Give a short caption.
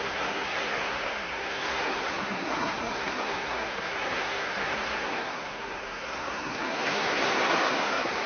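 Sea waves breaking and washing in.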